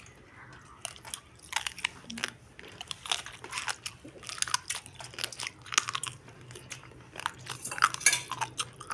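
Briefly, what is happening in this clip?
Close-up crunchy chewing and biting of pig throat cartilage, many irregular crunches throughout.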